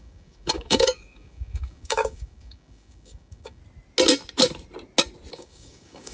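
Metal kettle lid and wire handle clinking: a series of light metallic clanks as the lid is lifted off and set back on and the kettle is handled. The loudest are two quick clanks about four seconds in, then a single one about a second later.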